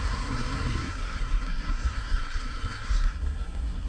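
Suzuki V-Strom 650's V-twin engine running at low speed, a steady low rumble heard from on the bike; the sound shifts about three seconds in.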